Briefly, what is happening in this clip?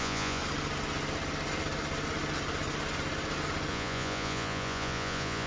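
Small engine driving a water-well drilling rig runs steadily, with a few sharp metallic clinks as the drill pipe is handled with a wrench.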